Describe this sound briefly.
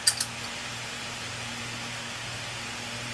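Light metal clicks from the lathe gearbox's steel gears and shaft being shifted by hand to line up a taper-pin hole.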